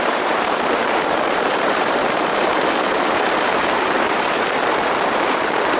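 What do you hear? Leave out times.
Steady, loud wind rush and buffeting on the microphone of a camera riding on a moving motorcycle, mixed with road noise.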